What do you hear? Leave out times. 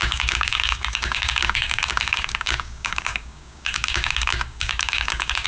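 Typing on a Keychron Q1 V2 mechanical keyboard modded with PE foam and polyfill, with lubed and filmed Gateron Ink Black V2 linear switches and PBT keycaps.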